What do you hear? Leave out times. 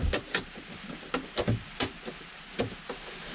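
Enamelled hob pan supports being handled, giving a string of irregular light clicks and clatters.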